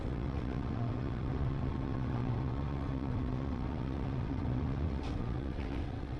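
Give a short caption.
Diesel railcar heard from inside while running along the line: a steady low engine hum and wheel rumble on the rails, with scattered short clicks.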